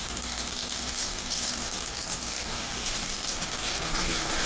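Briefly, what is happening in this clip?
Stick-welding arc from a 6010 electrode crackling and spitting while it runs a full-penetration root bead on steel pipe.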